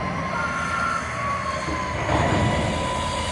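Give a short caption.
Container reach stacker working as it lifts a tank container: its diesel engine runs steadily under load, with a high whine that slowly wavers up and down in pitch.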